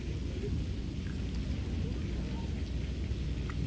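Steady outdoor background noise: a low rumble and hiss, with a few faint clicks.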